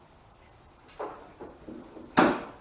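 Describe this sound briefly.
Thin plywood boat panels knocking and scraping as they are handled and fitted together for a stitch-and-glue hull: about five irregular wooden knocks.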